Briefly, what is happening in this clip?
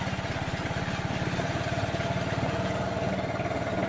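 Motorcycle engine of a sidecar taxi running steadily while riding along.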